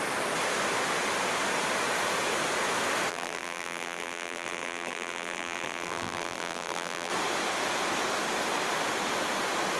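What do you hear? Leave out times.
Loud, steady rushing noise with no distinct events.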